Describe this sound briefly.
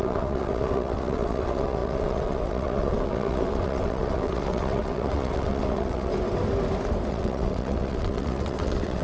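Cessna 172SP Skyhawk's four-cylinder engine running steadily with wind and rumble while the plane rolls along the runway.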